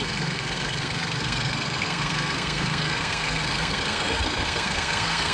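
Motorcycle engine running steadily at an even cruising speed, with a constant rush of wind and road noise.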